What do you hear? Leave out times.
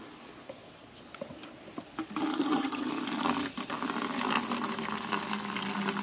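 A few small clicks as the valve on a gravity water filter is opened.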